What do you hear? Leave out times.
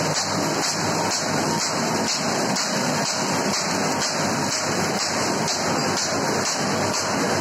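Fully automatic paper bag machine running.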